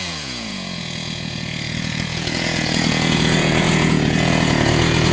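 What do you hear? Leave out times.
Two-stroke chainsaw running at full throttle while cutting wood, its pitch sagging as the chain bites.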